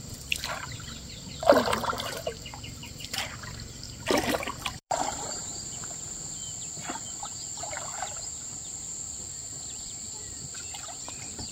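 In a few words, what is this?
water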